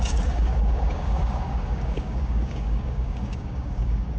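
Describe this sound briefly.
Steady low rumble of an idling car heard from inside the cabin.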